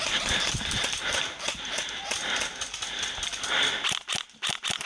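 Rustling and crunching of brush and forest floor as players scramble through the undergrowth. Then, about a second before the end, a rapid string of sharp snapping airsoft rifle shots begins, about six a second.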